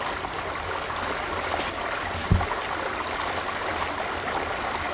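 Mountain stream running over rocks, a steady rush of water. A single dull thump about halfway through.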